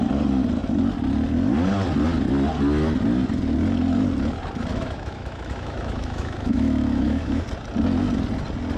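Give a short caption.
Enduro dirt bike engine being ridden hard on a trail, revving up and down steadily.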